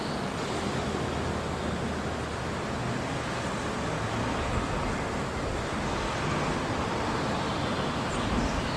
Hoog Buurloo, Apeldoorn, Nederland - Motorway Service Area 'Lucasgat’
Recording made while resting at the ‘Motorway Service Area Lucasgat’ on the A1 highway from Amersfoort to Apeldoorn. I placed my Zoom recorder for short time on the roof of my car. Slightly windy.